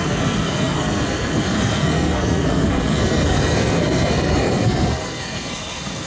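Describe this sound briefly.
HAL Tejas fighter's single General Electric F404 turbofan running as the jet taxis: a steady high turbine whine over a heavy engine rumble.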